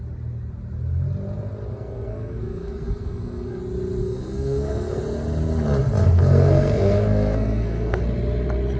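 A vehicle's engine passing on the street, its pitch shifting as it speeds up, growing louder to a peak about six and a half seconds in and then fading a little.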